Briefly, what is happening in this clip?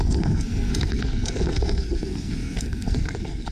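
Wind buffeting the camera's microphone as a YT Capra mountain bike rolls fast over dry dirt singletrack. Tyre noise and frequent sharp clicks and rattles from the bike come over the bumps.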